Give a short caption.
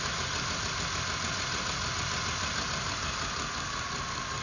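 Lionel BR-50 O-scale model steam locomotive running in place, its motor and running gear making a whine with a rushing hiss.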